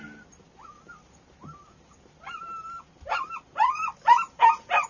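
A dog whining and yipping: a few faint whines at first, then from about halfway a quick run of loud, high yips, about three or four a second.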